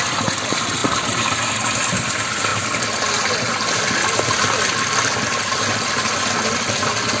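Water gushing steadily out of the top of a free-flowing borewell pipe into a concrete basin and spilling through a spout into a second basin. The water rises under its own pressure with no pump: an underground stream escaping through the bore.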